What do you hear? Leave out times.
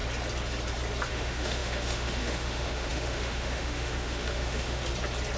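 Water trickling and splashing steadily down inside a PVC aquaponics grow tower, under a steady low hum.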